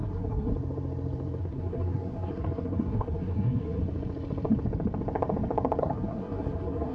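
Aircraft engine running steadily: a low hum of several even tones, with a rougher, uneven patch about five to six seconds in.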